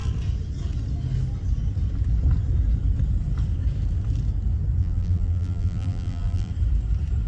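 Low, steady rumble of a car driving, engine and road noise heard from inside the cabin.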